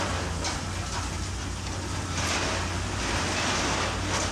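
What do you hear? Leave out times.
Caterpillar excavator's diesel engine running steadily while its demolition grapple crunches and tears through a warehouse's roof trusses and corrugated metal. The crashes come again and again.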